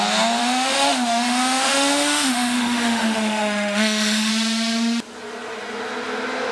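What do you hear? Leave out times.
Rally cars at full throttle on a tarmac stage: one car's engine revs hard.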